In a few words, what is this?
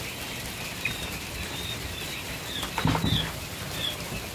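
quail chicks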